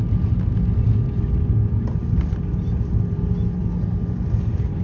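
Cabin noise inside a Boeing airliner rolling on the ground: a steady low rumble of the jet engines and wheels, with a steady whine over it.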